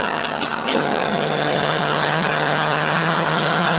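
Electric dental chair motor reclining the chair, a steady low hum starting about a second in.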